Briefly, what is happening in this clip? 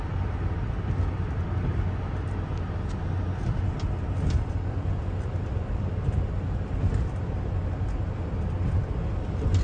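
Inside the cabin of a Peugeot 407 on a highway: a steady low rumble of engine and tyre noise.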